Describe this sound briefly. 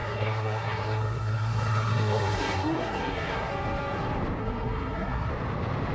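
An oncoming Indian Railways train sounding its multi-tone locomotive horn continuously as it approaches on the adjacent track.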